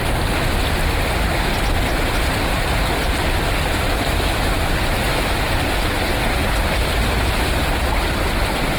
The sound of water, Sony PCM D50 + Soundman OKM II
Taoyuan City, Taoyuan County, Taiwan, 11 September 2013